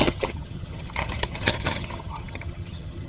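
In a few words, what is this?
dry leaves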